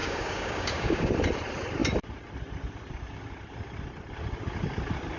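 Truck crane's engine running steadily, with four sharp metallic ticks about every half second at first; the sound changes abruptly about two seconds in to a quieter engine hum.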